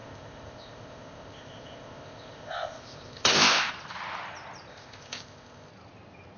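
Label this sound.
shotgun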